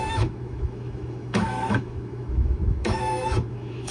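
Brother Essence embroidery machine's embroidery-arm motors whining in three short moves as the hoop is driven around the design's outline in a placement trace, over a low steady hum.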